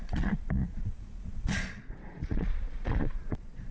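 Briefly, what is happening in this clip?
Paintball fire: about twenty sharp, irregularly spaced pops and smacks, some in quick pairs, over a steady low rumble.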